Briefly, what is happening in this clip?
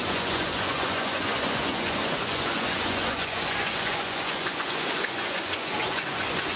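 Rain falling steadily, an even hiss of water with no let-up.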